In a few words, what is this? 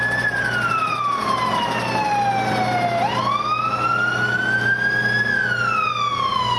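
siren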